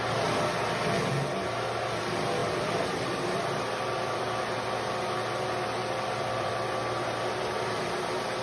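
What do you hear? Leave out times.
Motor of a stainless-steel rosehip pulping machine running steadily with a constant hum as it crushes cooked rosehips into pulp.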